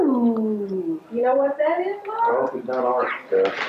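A person's voice: a long drawn-out exclamation sliding down in pitch over about a second, then excited talk that is hard to make out.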